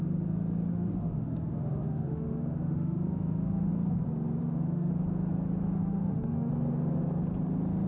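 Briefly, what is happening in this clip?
Mercedes-AMG GT S twin-turbo V8 engine running at a steady drone with small shifts in pitch, over road and tyre noise, heard from inside the cabin.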